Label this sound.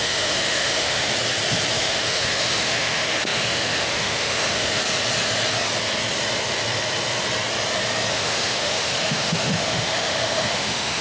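foam lance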